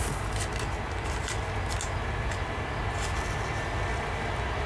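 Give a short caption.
A Pokémon trading card being handled and turned between fingers.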